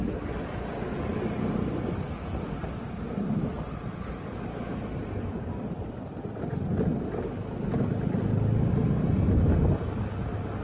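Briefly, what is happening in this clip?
A small motor vehicle running steadily along a road.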